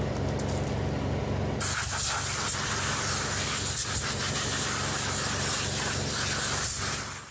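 A low steady hum, then about two seconds in a compressed-air blow gun opens with a loud hiss, blowing through the pleated outer air filter element of a Deutz D4506 tractor to clean the dust out of it. The hiss wavers as the nozzle moves inside the filter and dies away near the end.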